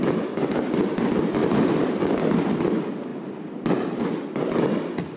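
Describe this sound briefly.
Aerial firework shells bursting in a rapid barrage.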